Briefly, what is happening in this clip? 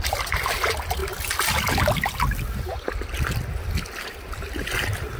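Wind rumbling on the microphone over running river water.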